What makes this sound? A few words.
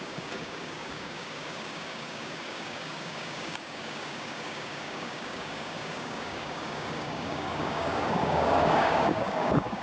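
wind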